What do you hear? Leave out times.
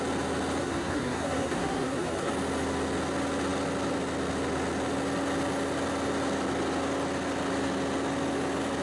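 New Holland TM 175 tractor's six-cylinder diesel engine running steadily, heard from inside the cab.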